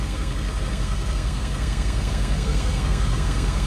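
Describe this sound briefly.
Tow truck engine idling steadily, heard from inside the cab.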